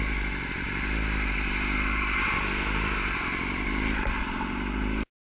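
Motorcycle engine running at low speed, its pitch wavering up and down as the throttle changes. A single sharp knock sounds about four seconds in, and a second later the sound cuts off abruptly into dead silence.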